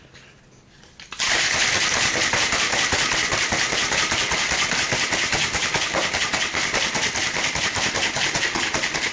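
A stainless-steel protein shaker, holding water and amino-acid powder, being shaken hard by hand to mix the drink: a dense, rapid sloshing rattle that starts about a second in and keeps up steadily for about eight seconds.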